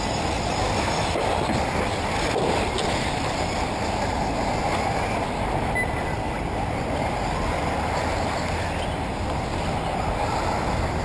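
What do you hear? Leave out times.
Electric 1/8-scale RC off-road buggies running on the track, heard as a steady rushing noise.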